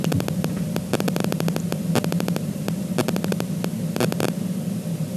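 Stylus tip clicking against an iPad's glass screen as short, quick strokes are drawn, with many small ticks coming in quick runs. A steady low electrical hum lies underneath.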